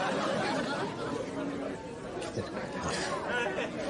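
Indistinct chatter of many people in a room, loud at first and dying down after about a second, with faint voices again near the end.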